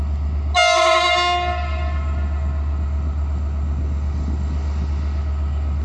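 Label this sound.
train horn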